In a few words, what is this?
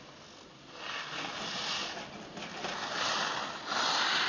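skis on snow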